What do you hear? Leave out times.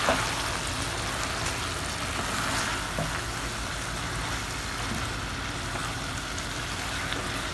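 King prawn curry with aubergine and potato sizzling steadily in a frying pan while a wooden spoon stirs it. There are a few sharp knocks of the spoon against the pan.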